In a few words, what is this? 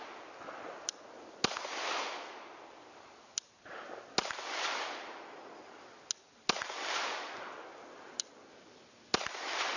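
pistol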